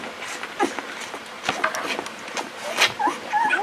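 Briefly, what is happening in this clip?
Newborn golden retriever puppy nursing from a feeding bottle: irregular wet sucking and smacking clicks at the teat.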